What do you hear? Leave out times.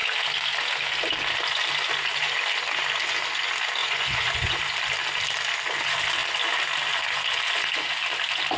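Marinated chicken pieces shallow-frying in hot sunflower oil in a non-stick pan: a steady sizzle with fine crackling.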